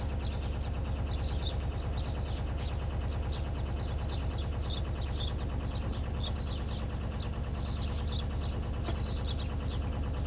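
Narrowboat diesel engine idling steadily, with small birds chirping repeatedly over it.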